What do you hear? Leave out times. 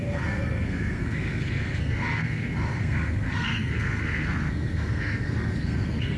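A flock of birds calling over and over in short, harsh caws, over a steady low rumble.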